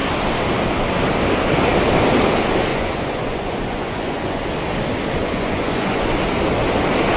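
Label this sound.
ocean waves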